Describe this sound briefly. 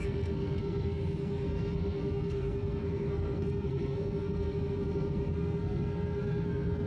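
Airbus A320 cabin noise while taxiing: a steady low rumble from the jet engines at low thrust, with a steady whine over it.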